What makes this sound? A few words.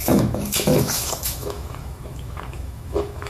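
chewing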